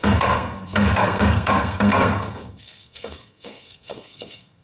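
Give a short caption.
Crinkling and rustling of thin plastic wrap being pressed and smoothed over a mound of amala on a ceramic plate, mixed with scattered knocks and clatters of the plate and spoon against an aluminium pot.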